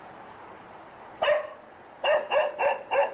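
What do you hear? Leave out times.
Young male Cocker Spaniel barking repeatedly.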